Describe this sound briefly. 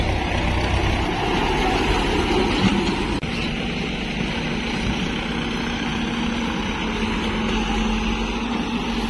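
Diesel engines of a Hyundai 140 crawler excavator and farm tractors running steadily while the excavator loads soil into a tractor trolley.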